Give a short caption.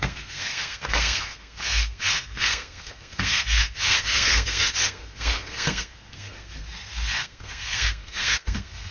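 Loose, dry earth being scraped and scooped by hand into a bucket, in irregular rasping strokes.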